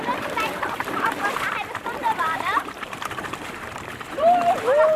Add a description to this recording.
Strandbad Tegeler See, Tischtennisplatten, Tischtennis